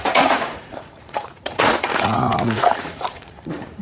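A person laughing, then items being rummaged and shifted in a plastic storage tote, with rustling and knocking of mixed objects and plastic bags.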